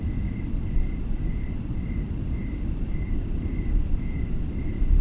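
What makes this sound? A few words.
cricket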